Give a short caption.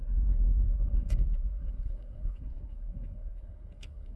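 A car driving along a road: a steady low rumble of engine and tyre noise that swells a few times.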